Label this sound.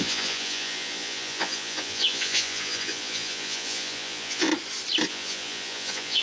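TV mount bolt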